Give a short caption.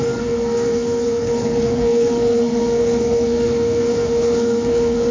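Paper-handling machinery on a corrugated cardboard production line running steadily, the paper web feeding off large reels over rollers: a constant machine hum with a held mid-pitched tone over an even rushing noise.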